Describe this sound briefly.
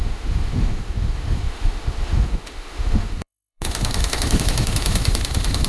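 Pneumatic rivet gun, turned down to a low setting, hammering in a rapid, continuous burst of blows on an aluminum closeout tab to bend it over a clamped edge for an aircraft elevator trim tab.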